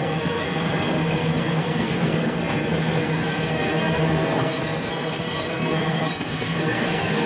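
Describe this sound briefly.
Freight cars (empty intermodal well cars and autoracks) rolling past on steel rails, with a continuous rumble and a steady squealing of the wheels.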